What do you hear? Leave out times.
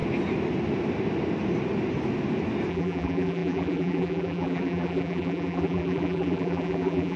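Airliner cabin noise in flight: the steady low rushing drone of engines and airflow, even throughout with no distinct events.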